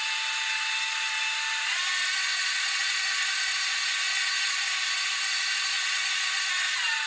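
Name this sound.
mixer grinder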